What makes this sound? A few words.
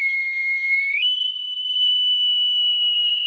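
whistle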